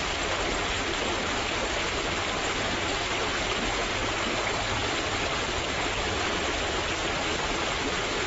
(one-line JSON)
{"title": "Old Spicewood Springs Rd, Austin, TX, USA - Lower Bull Creek Waterfall, Austin Texas", "date": "2019-07-18 09:55:00", "description": "Recording of a waterfall on lower Bull Creek, part of the network of green belts in Austin, Texas. Recorded with a Tascam DR22, at about two meters distance.", "latitude": "30.38", "longitude": "-97.77", "altitude": "191", "timezone": "America/Chicago"}